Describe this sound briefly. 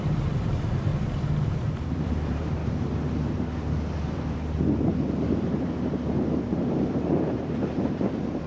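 Steady low drone of a ship's engine under wind buffeting the microphone and water rushing past the hull.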